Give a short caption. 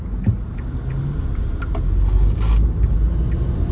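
A car's engine and tyre rumble, heard from inside the cabin as it pulls away in traffic and drives along.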